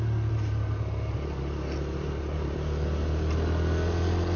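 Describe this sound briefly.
Motor vehicle under way on the road: a loud, steady low rumble of engine and road noise.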